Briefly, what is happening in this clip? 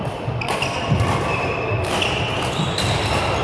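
Badminton rally in a large sports hall: repeated sharp racket strikes on the shuttlecock, sneakers squeaking on the court floor, and the thud of players' footfalls, all echoing.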